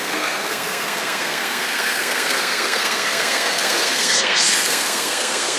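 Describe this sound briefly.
Steady rushing background noise of a busy exhibition hall, with a faint murmur of voices.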